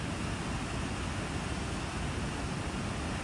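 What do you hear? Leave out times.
The American Falls at Niagara: a steady, unbroken rush of water plunging over the falls.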